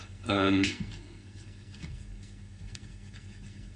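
Pen writing on paper: faint, irregular scratching strokes as a word is written. A short voiced sound from the writer about half a second in is the loudest thing.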